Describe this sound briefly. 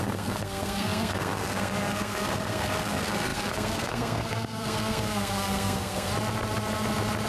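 Quadcopter drone's electric motors and propellers spinning up for takeoff.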